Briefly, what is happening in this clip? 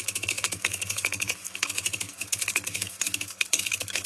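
Santoku knife slicing green onion on a wooden cutting board.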